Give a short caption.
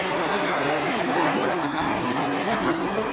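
Jet engine noise from Blue Angels F/A-18 Hornets flying overhead: a loud, steady roar.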